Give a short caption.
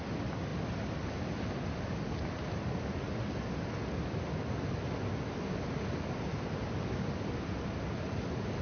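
Fast mountain river running over boulders and rapids: a steady rush of white water.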